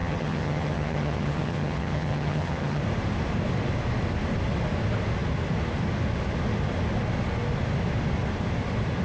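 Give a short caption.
São Paulo Metro Line 15 monorail trains running on the elevated guideway, heard from afar as a steady, even rush of noise.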